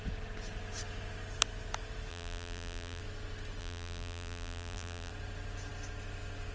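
Steady low hum of the Lexus GX 460's 4.6-litre V8 idling, heard from inside the cabin, with a sharp click a little under one and a half seconds in and a fainter one just after.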